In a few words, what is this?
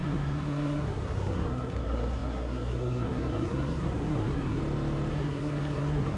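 ATV engine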